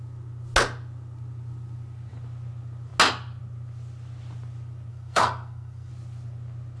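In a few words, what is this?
hand clap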